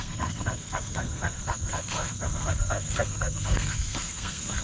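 A running dog panting fast and evenly, about four to five breaths a second, heard up close through a camera on its harness, over a low rumble of wind and jostling.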